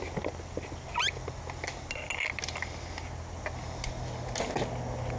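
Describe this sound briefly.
Sharp clicks and knocks of a paintball marker being handled, lifted from its hard foam case and having its barrel fitted.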